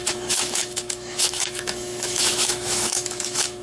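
Heated rosin press mid-squeeze, giving scattered light clicks and crackles over a faint steady hum.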